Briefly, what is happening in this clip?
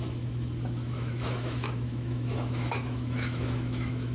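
Commercial kitchen at work: a steady low hum under scattered clinks and knocks of utensils and pans.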